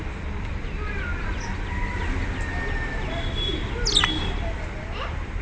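Budgerigar softly chattering with faint short chirps, then one sharp, loud chirp a little past the middle.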